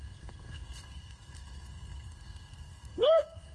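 A single short, loud animal call about three seconds in, rising in pitch, over faint outdoor background.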